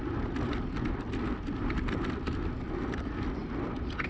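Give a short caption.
Road bike rolling over rough, broken tarmac, heard from a handlebar-mounted camera: a steady low rumble of tyres and wind with frequent sharp knocks and rattles as the bike jolts over the bumpy surface.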